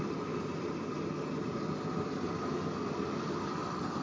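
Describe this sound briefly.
Propane weed-burner torch burning steadily with a loud, even hiss.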